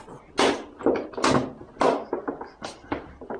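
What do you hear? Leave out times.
A large plastic water bottle being knocked about and squeezed by hand: a run of sharp knocks and crackles at an irregular pace.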